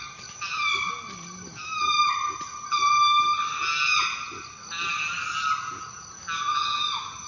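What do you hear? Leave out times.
Wild animal calls in forest.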